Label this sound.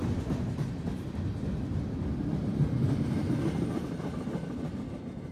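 freight train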